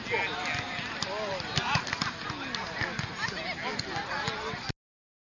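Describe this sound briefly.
Indistinct voices of players and people around them at a beach volleyball game, with short sharp smacks from time to time, typical of hands hitting the volleyball, over steady outdoor background noise.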